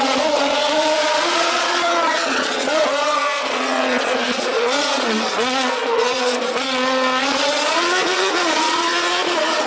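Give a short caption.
Open-cockpit sport prototype race car engine revving hard through a cone slalom. Its pitch climbs and drops over and over as the driver accelerates, shifts and lifts between cones.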